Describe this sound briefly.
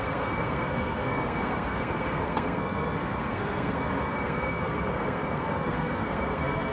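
Steady airliner cabin noise on descent: the even rumble of engines and airflow, with a thin constant high whine over it.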